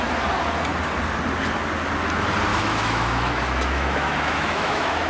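Steady city street traffic noise: a continuous hum of passing cars with a low engine rumble underneath.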